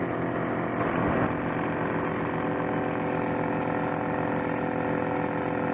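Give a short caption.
Motorcycle engine running steadily at cruising speed.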